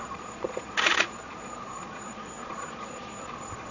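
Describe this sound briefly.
Steady insect chorus in forest.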